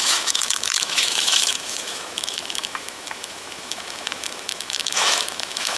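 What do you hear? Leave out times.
A small fire of tinder on split logs crackling and hissing as it catches.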